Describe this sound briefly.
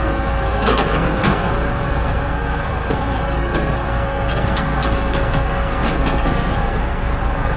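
Hyundai crawler excavator running steadily on diesel as it drives up onto a lowbed truck trailer, with scattered clanks and knocks of its steel tracks on the trailer deck and ramps.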